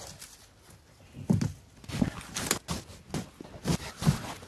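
A sheet of poplar bark being pried and peeled off a felled log, with irregular cracks and knocks coming about two a second from about a second in, along with movement in dry leaf litter.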